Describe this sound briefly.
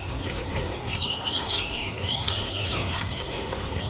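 Small birds chirping and singing in short spells, over irregular footsteps on a dirt and gravel track and a steady low hum.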